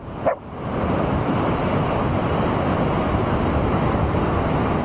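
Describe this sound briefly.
American Eskimo dog barking in quick runs of several sharp barks with pauses between.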